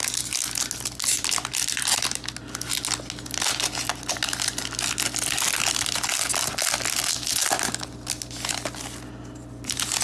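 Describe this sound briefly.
Plastic wrapper of a Topps Holiday baseball card pack crinkling and tearing as it is ripped open by hand.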